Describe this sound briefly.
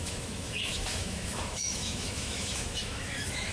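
Lutino budgerigars chirping in short, high calls.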